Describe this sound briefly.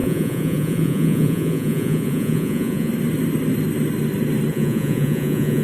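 Audi A7 45 TDI's 3.0-litre V6 turbodiesel running hard on a chassis dynamometer, with tyre and roller noise.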